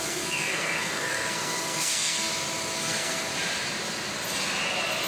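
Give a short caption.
CNC metal-spinning lathe forming an eighth-inch aluminium blank over a mandrel.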